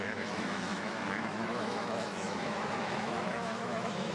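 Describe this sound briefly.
Several 85cc two-stroke motocross bikes racing on a dirt track, their engines revving up and down so that the pitch keeps rising and falling, several engines overlapping.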